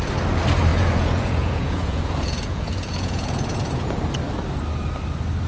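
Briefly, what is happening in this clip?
Construction-site machinery.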